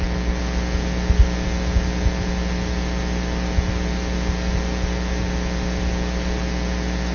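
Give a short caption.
Steady electrical mains hum.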